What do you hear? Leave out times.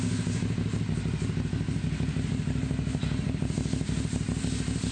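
2011 Aprilia Shiver 750's V-twin engine idling steadily through a side-mounted aftermarket silencer, with no revving.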